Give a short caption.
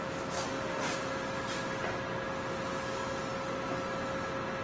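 Large Poreba TR135 engine lathe running with a steady machine hum and a constant held tone.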